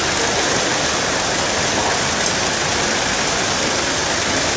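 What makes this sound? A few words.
rain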